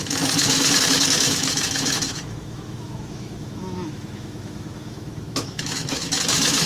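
Sewing machine stitching fabric strips onto a rug backing in two runs: it runs for about two seconds, stops, then starts up again about six seconds in.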